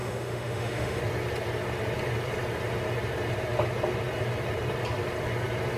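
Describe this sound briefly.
Hot oil sizzling and bubbling around battered chicken pieces and shiitake mushrooms deep-frying in a pot, with a steady hum underneath.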